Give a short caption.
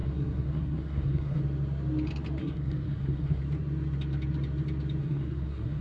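Hydraulic excavator's diesel engine running steadily at a constant pitch, heard from inside the operator's cab, with a few faint clicks on top.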